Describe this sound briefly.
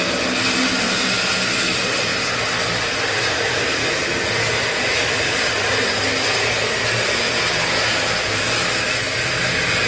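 A steady mechanical whirring hum over an even hiss, unchanging throughout.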